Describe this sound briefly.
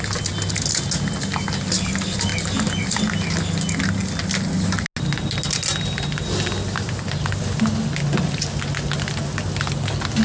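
Fish scales being scraped off against the blade of a hansua, a fixed curved cutting blade: a steady run of small, irregular scratchy clicks.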